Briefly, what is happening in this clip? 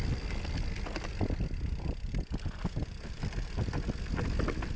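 Mountain bike rolling fast over a rocky dirt trail: tyres crunching on gravel and the bike rattling and knocking over bumps, with wind buffeting the camera's microphone as a steady low rumble.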